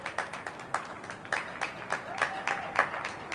Reuterstrasse: Balcony Recordings of Public Actions - Public Clapping Day 04
Same procedure as every day.
Deutschland, 24 March 2020, 19:00